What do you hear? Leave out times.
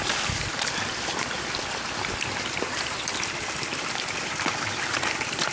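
Raw quail being gutted and cleaned by hand on a banana leaf: scattered soft clicks and wet squelching handling noises over a steady outdoor hiss, with a couple of dull low bumps.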